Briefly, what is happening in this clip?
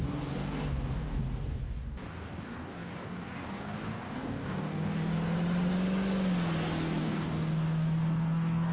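Classic V8 cars: a Bitter CD's 5.4-litre V8 running steadily at motorway speed.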